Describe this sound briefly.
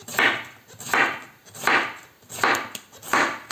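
Chef's knife slicing a zucchini into rounds on a wooden cutting board.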